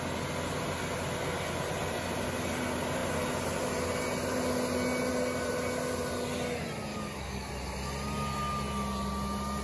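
John Deere row-crop tractor's diesel engine running steadily as it pulls a planter across the field close by. Its note drops in pitch about seven seconds in as it goes past, and a thin higher whine comes in after that.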